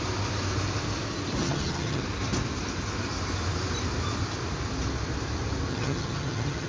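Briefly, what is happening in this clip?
Truck engine running with road noise, heard from inside the cab while moving slowly in stop-and-go traffic.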